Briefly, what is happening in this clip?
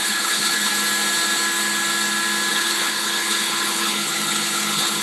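CNC router running a cutting job, its spindle giving a steady whine over a low motor hum.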